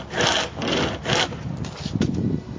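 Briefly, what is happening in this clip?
A loose chainsaw chain pulled back and forth by two wooden stick handles.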